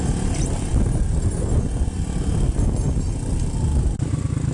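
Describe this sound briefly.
Dirt bike engine running as the bike is ridden, its revs rising and falling with the throttle.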